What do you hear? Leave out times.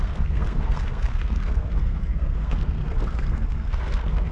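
Wind rumbling steadily on the microphone, with small estuary waves lapping and splashing against the bank in many short, crackling splashes.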